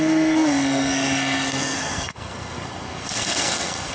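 Electric motor of a radio-controlled model plane spooling up with a quick rising whine, holding steady, dropping slightly in pitch, then cutting off about two seconds in. A brief hiss follows near the end.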